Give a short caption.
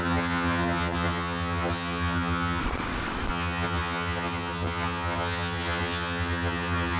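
Steady rain falling on a wet road and pavement.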